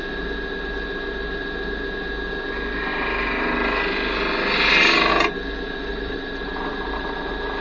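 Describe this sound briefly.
Wood lathe running with a steady motor hum while a turning tool cuts the spinning cherry blank.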